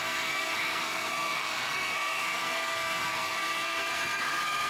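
Handheld electric drill with a paddle mixer running at steady speed with a constant whine, churning a bucket of wall putty paste.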